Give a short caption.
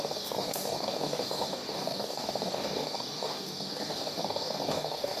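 Steady operating-theatre background hiss with a low grainy rumble and a few faint clicks.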